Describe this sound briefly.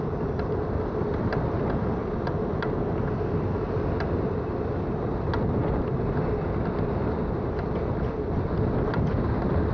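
Bicycle riding over the street with a steady low rumble, and frequent irregular clicks and rattles from its worn bottom bracket and drivetrain, sounding like a bucket of bolts: the bottom bracket is shot and the rear sprocket worn.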